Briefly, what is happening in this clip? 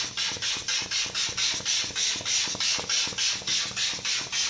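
Aftershave sprayed onto the face from a pump-spray bottle, worked over and over.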